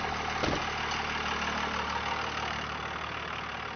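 A Dodge Ram pickup's engine idling steadily, with one thump about two-thirds of a second in as the truck's door shuts. The engine sound fades slowly toward the end.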